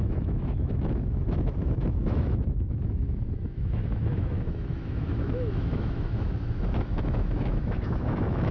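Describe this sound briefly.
A small motorbike being ridden on the road: steady engine and road noise, heavily buffeted by wind on the microphone.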